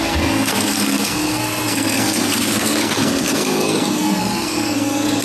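Gtech AirRam K9 Mk2 cordless upright vacuum cleaner running steadily as its brush bar sucks up a pile of dry debris from carpet. Scattered ticks and crackles of particles rattle through the machine over the motor hum.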